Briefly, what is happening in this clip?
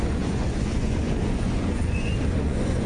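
BNSF intermodal freight train's double-stack well cars rolling past: a loud, steady rumble of steel wheels on rail.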